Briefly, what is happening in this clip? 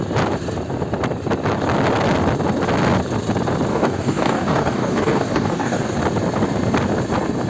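Wind buffeting the microphone of a camera on a moving motorcycle, with the Yezdi Adventure's single-cylinder engine running underneath at low road speed. The sound is a loud, steady, gusty rush.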